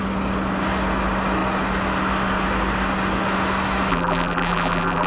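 Hot air rework station blowing a steady, even hiss with a low hum, heating a corroded capacitor on the logic board so it can be lifted off with tweezers.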